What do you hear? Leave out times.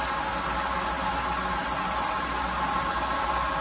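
Tacchi FTC 120 heavy-duty roll lathe's drive running with a steady whine of several tones over a low hum.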